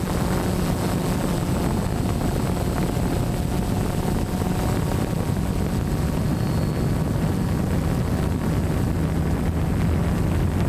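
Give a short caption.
DJI Phantom quadcopter's electric motors and propellers buzzing steadily, heard from the camera mounted on the drone.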